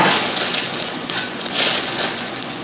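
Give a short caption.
Thin plastic disposable gloves crinkling as gloved hands rub together and handle things, in several short rustling bursts.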